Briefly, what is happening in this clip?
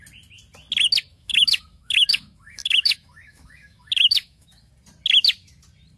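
A caged prenjak (a tailorbird) calling.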